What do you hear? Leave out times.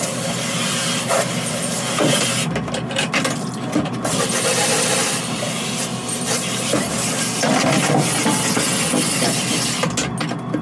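Liquid ceramic glaze being worked by hand in a plastic bucket.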